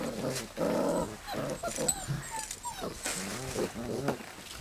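Five-week-old Belgian Shepherd puppies vocalizing at play: a run of short calls that bend up and down in pitch, with some growling.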